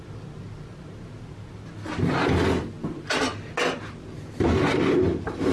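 Things being moved about on a wooden tabletop. First a scrape, then two sharp knocks about half a second apart, then a longer scraping as a plastic tub is set down and pushed across the wood.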